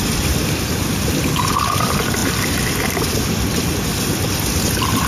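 Tea poured from a cast-iron teapot into small glass tea glasses, a faint trickle in two short pours, over a steady low rumble.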